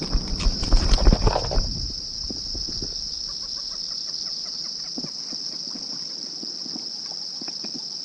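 A steady, high-pitched insect chorus runs throughout. Over it, for the first two seconds, there is a burst of close rustling and knocking as a caught traíra is handled and unhooked with pliers, then a few faint scattered ticks.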